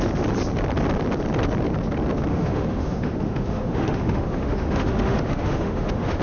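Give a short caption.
Mumbai suburban electric local train running along the track, heard from its open doorway: a steady, loud rumble of wheels on rail, with wind buffeting the microphone.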